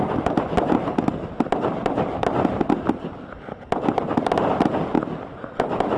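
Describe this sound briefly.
Standard Fireworks Blue Thunder 56-shot cake firing: after a short faint hiss, a rapid, continuous string of launch thumps and bursting cracks over a steady crackle.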